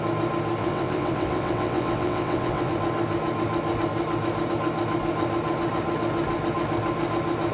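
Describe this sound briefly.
Singer Stylist 7258 computerized sewing machine running steadily at speed, stitching an automatic buttonhole: a constant motor hum with the needle's fast, even stitch rhythm.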